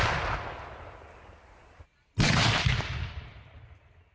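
A homemade gas-filled plastic-can firecracker goes off with a sudden blast that tails off over about two seconds. After a short cut the blast is heard again, with a second sharp crack half a second in. It is a weak, partial blast that only swelled the can and broke its bottom instead of bursting it.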